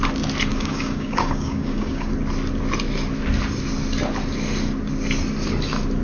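Close-up chewing and biting of a toasted cheesesteak sandwich, with scattered small clicks and one sharp click about a second in.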